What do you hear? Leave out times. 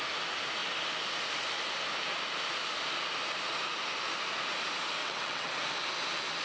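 Airbus A320-211's CFM56-5A turbofan engines running at taxi idle as the airliner rolls slowly past close by: a steady, loud jet rush with a faint high whine.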